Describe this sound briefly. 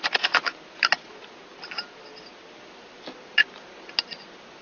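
Scattered light clicks and taps of plastic PVC pipe fittings and a primer can being handled on a workbench.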